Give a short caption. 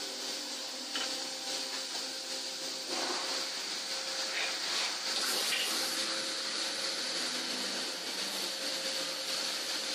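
CNC lathe running a cycle with coolant spraying: a steady rushing hiss of coolant over machine noise, with a steady mid whine and a higher whine.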